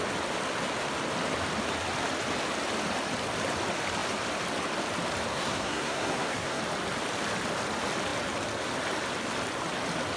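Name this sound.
stream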